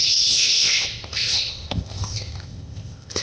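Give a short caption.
Baby rhesus macaque squealing.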